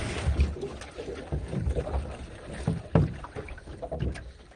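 Wind buffeting the microphone aboard a small open fishing boat at sea, an uneven low rumble in gusts, with a couple of light knocks from movement on board about three and four seconds in.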